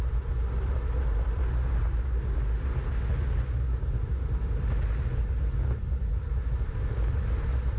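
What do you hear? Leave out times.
Steady, loud wind rush on the microphone of a road bike coasting downhill at about 60 km/h, mostly a deep low rumble with a hiss above it.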